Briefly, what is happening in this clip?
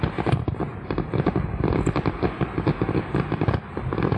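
Fireworks display.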